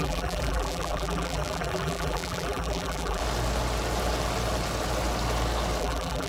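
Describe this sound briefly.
Diced vegetables cooking in oil and their own juices in a frying pan, a steady low sizzle over a constant low hum.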